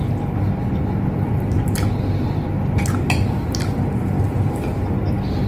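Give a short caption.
Close-up eating sounds: wet mouth smacks and chewing of beef and eggplant with rice, with a metal spoon and fingers working against ceramic plates.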